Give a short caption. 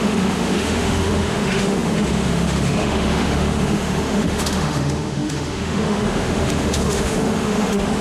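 Wild honeybee colony buzzing in a steady low drone as they are smoked off their open comb, with a few sharp knocks.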